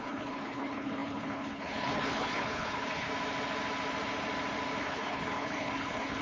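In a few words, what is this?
truck engine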